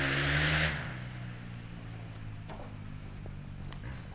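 A car engine runs with tyre noise, loud for about the first second and then cutting off suddenly. A quieter, steady low engine hum follows and fades out near the end.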